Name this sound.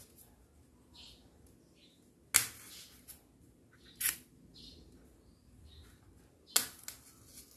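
clicks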